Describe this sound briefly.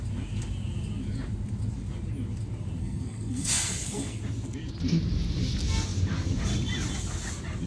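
Inside a 2013 Daewoo BS106 NGV city bus under way: the rear compressed-natural-gas engine runs with a steady low rumble under road and tyre noise.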